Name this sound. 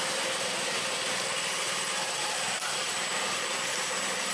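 ambient noise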